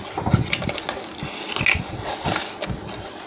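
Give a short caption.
Cardboard phone box being handled and opened: the printed sleeve slid off and the white box's lid lifted, giving scattered light clicks, taps and scrapes of card against card and fingers.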